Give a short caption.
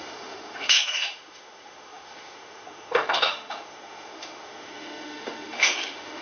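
Samsung WF8804RPA front-loading washing machine in its main wash.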